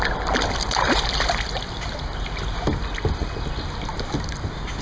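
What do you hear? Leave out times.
Knocks and splashes of a largemouth bass being landed beside a kayak.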